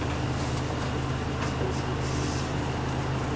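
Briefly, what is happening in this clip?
City bus engine running steadily, heard from inside the passenger cabin.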